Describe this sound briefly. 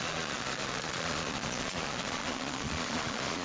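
Car driving slowly, heard from inside the cabin: a steady noise of tyres and wind with a low engine hum under it and a few light clicks.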